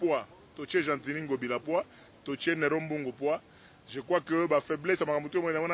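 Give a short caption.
A man talking with short pauses, over a steady high-pitched chirring drone of crickets.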